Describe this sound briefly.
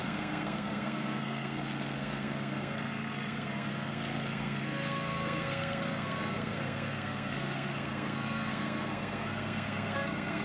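Troy-Bilt lawn tractor's 14 hp Vanguard V-twin engine running steadily while mowing, a constant engine note throughout.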